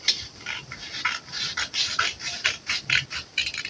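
Scissors cutting through pattern paper: a run of faint, irregular short snips.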